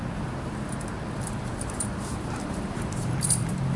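Light metallic clinks of a dog's collar and leash hardware as a German Shepherd is held by the collar, a few around two seconds in and the loudest about three and a half seconds in, over a steady low hum.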